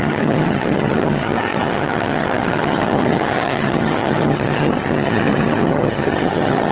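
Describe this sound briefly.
Rubber-tyred automated trains of the elevated Taipei Metro Muzha line running along the viaduct: a continuous rumble and rush of noise.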